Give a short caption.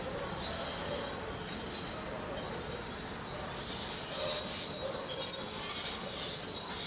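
Container freight wagons rolling past on a railway line, with a steady high-pitched squeal over the rumble of the wheels.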